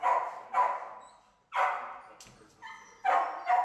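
A dog barking repeatedly, sharp barks about half a second apart with a short pause about a second in, each echoing off the tiled walls of a shelter kennel.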